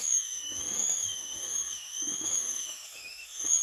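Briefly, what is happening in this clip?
Air squealing out of an inflatable bunny toy as it is squeezed to deflate it: a high, wavering whistle that bends up and down with the pressure, over the rustle of the plastic being hugged flat.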